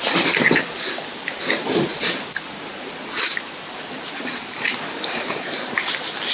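A border collie and a Czechoslovakian wolfdog play-fighting on a bed: faint scuffling and mouthing sounds on the bedding, with one sharp click about three seconds in.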